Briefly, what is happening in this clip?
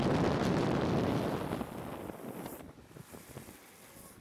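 Wind rushing over a fast-moving camera's microphone, mixed with road noise, while following a downhill longboarder.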